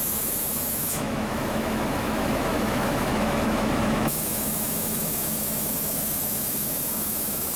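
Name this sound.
spray gun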